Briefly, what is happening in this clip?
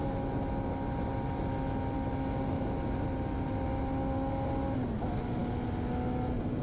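Suzuki GSX-R 750 inline-four running at a steady highway cruise under heavy wind and road noise, its engine tone holding level.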